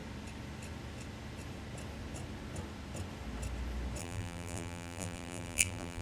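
Large tailor's shears cutting through suit cloth: a steady run of short, crisp snips, about two a second, with one sharper click near the end.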